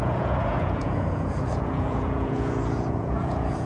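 Low wind rumble on the microphone with a steady distant engine hum that comes in about two seconds in.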